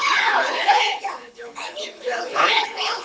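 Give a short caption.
A group of children's voices shouting and squealing over one another with excitement.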